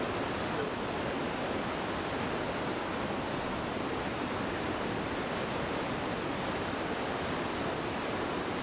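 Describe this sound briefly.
Whitewater rapids and a waterfall on a mountain river: a steady, loud rush of water.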